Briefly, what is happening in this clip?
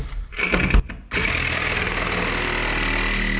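Angle grinder cutting into a shipping container's wall.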